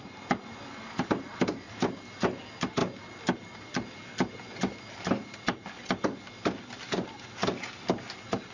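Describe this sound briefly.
Cleaver chopping roast meat on a thick round wooden chopping block.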